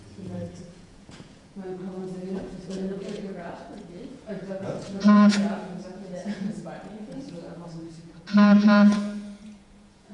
Berlin-Pankow, Berlin, Deutschland - atelier
Reahearsal "Gruenanlage / Nora Volkova" about to commence.
Berlin, Germany, 12 January